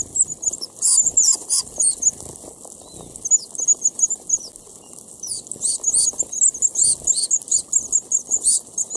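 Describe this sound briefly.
A feeding flock of red-browed finches giving many short, very high-pitched peeping calls, overlapping in quick irregular bursts, over a soft scratching patter of birds pecking and shuffling in the scattered seed husks.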